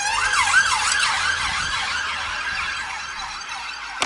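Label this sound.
police siren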